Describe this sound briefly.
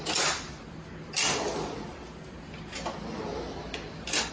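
Kitchen handling noises: a string of separate knocks and clinks from utensils and containers being handled.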